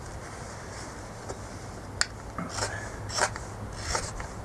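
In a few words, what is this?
hook knife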